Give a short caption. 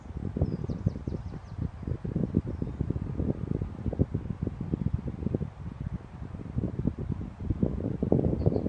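Wind gusting across the microphone and through the trees, a rough low rumble that swells and eases, with a few faint bird chirps.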